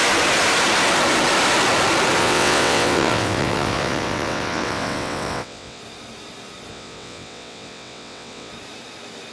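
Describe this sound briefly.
F-35C fighter jet engine roar, a loud, full rushing noise.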